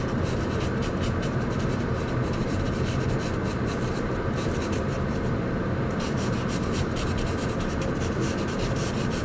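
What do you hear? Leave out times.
Charcoal scratching and rubbing on paper in quick, dense strokes.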